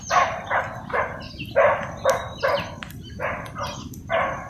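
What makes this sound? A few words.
deer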